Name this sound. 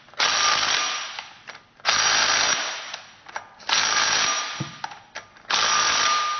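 impact wrench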